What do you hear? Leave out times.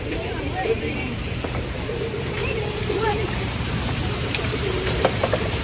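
Water running and splashing from the pipes and spouts of a children's water play area, a steady rush, with children's voices faint in the background.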